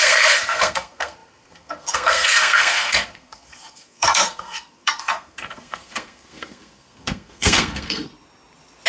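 Aluminium loft ladder being slid back up into the loft hatch: a run of metal scrapes, rattles and clicks, with a heavier clunk near the end.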